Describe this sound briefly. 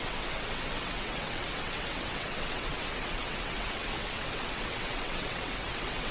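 Steady hiss of static-like background noise, with a few thin, constant high-pitched whines running through it and no other event.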